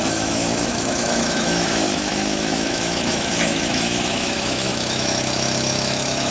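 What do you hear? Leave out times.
Lawnmower's Sachs KM3 110 cc Wankel rotary engine running while mowing grass, its pitch sagging and recovering several times.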